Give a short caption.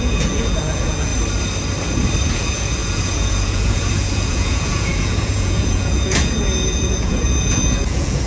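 Passenger train running on the track: a steady low rumble with a few sharp knocks.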